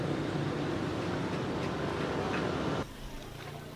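Steady outdoor street noise with a low traffic rumble. About three seconds in it drops abruptly to a quieter low hum.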